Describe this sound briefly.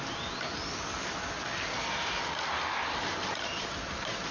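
Electric motor of an HSP 1/10 short-course RC truck whining at full throttle on a 3S lipo, the pitch rising steeply as it speeds up.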